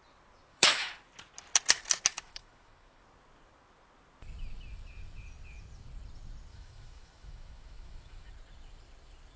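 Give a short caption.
Sharp .22 LR rifle shots.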